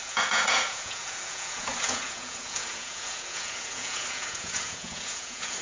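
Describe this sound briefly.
Food stir-frying in a non-stick wok: a faint steady sizzle.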